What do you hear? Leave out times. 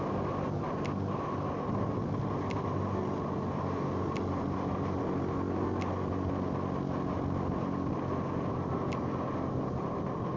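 Sport motorcycle engine running at a steady cruise, heard from a camera mounted on the bike, with road and wind noise.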